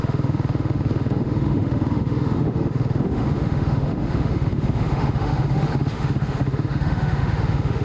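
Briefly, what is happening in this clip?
Motorcycle engine running steadily under way, with a fast, even low pulsing, over wind and road noise.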